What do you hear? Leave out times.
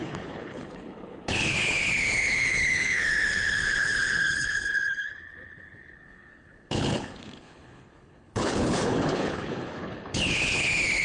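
Fireworks display.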